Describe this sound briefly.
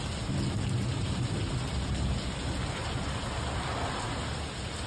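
Heavy rain falling steadily, a constant hiss.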